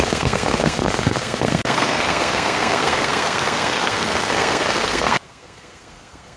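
Rain on a waterproof flysheet stretched over a tent: at first distinct heavy drops pattering on the fabric, then, about one and a half seconds in, a steady dense hiss of rain. About five seconds in it cuts off to a faint background.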